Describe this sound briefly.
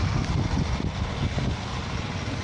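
Vehicle-mounted motorized disinfectant sprayer running.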